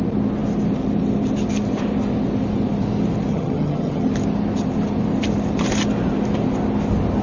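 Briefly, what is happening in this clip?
Steady low engine hum over continuous outdoor background noise.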